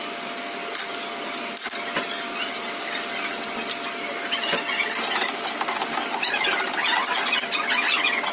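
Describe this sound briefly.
3D-printed plastic model car parts being handled and fitted together by hand: scattered clicks, taps and scraping of plastic, with a few sharper clicks, over a faint steady hum.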